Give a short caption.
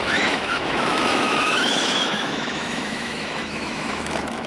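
A 1/10 Traxxas E-Revo electric RC truck racing on gravel, heard from on the truck. There is a constant rumble of wind and gravel, and over it the whine of the electric drive rises and falls as the truck speeds up and slows.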